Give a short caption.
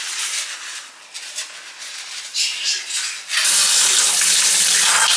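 Dishwashing at a stainless-steel kitchen sink: quiet clinks of dishware being handled.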